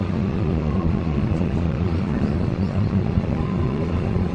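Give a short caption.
Aerial ropeway cabin running along its cables: a steady low mechanical hum with rumble.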